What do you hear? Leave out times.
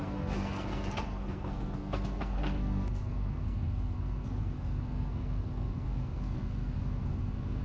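Airport Rail Link train heard from inside the carriage while running: a steady low rumble with a constant hum and occasional faint clicks.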